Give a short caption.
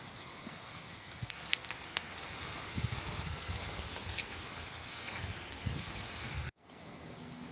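Steady outdoor hiss with scattered light clicks and knocks of thin wooden poles being handled and lashed together with vine.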